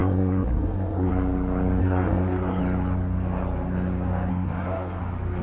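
A steady, low-pitched engine hum that holds an even pitch throughout.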